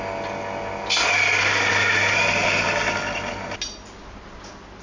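Small Latina electric burr coffee grinder: the motor hums running empty, then about a second in the beans go in and it grinds loudly for about two and a half seconds before stopping abruptly. The motor is running before the beans are added, the way the grinder should be fed.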